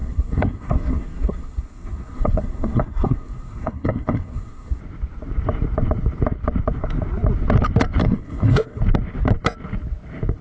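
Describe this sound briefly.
Mountain bike riding down a rough dirt trail, heard from a camera on the bike or rider: irregular clattering and knocking of the bike over roots and bumps over a low rumble of tyres and wind.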